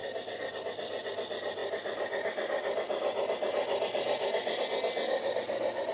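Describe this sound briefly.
G-scale model train running along garden track.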